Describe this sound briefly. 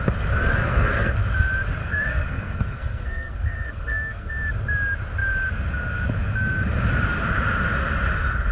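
Paragliding variometer beeping in quick short pulses that step up and down in pitch, the sign of climbing in lift, over steady wind rushing on the microphone.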